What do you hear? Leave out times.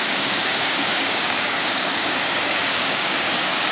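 Waterfall: water pouring over rock ledges in a steady, loud rush.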